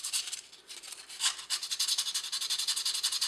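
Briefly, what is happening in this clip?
Fast back-and-forth rubbing on a small carburetor held in the hands, a dense scratchy rasp.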